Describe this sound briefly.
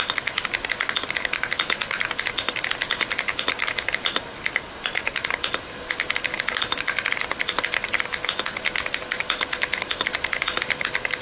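Typing sound test on a Keychron Q1 mechanical keyboard with stock Outemu Blue clicky switches and cheap PBT keycaps, on a polycarbonate plate with foam and tape mods: a rapid, continuous clatter of sharp key clicks.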